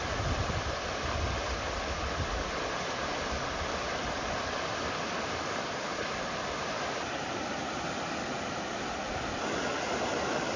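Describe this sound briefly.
Steady outdoor forest ambience: an even rushing noise with no distinct events.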